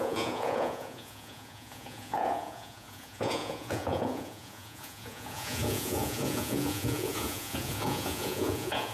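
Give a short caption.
Minced ginger sizzling in melted butter in a steel wok while a metal spatula stirs and scrapes it.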